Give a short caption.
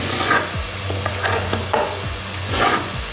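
Kitchen knife cutting lengthwise through a zucchini on a wooden cutting board: several separate cuts, each a short crunch through the flesh ending in a tap of the blade on the board.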